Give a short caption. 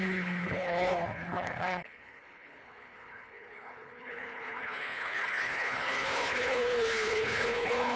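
Three hillclimb race cars in turn, each engine revving hard as it accelerates up the road past the microphone.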